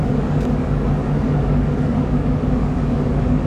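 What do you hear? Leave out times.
Machinery running with a steady, low, even hum at a constant pitch.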